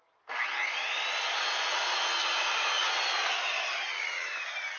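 Corded circular saw starting about half a second in, whining up to speed and cutting across a clamped wooden board. From about three seconds in it winds down in a falling whine as it fades.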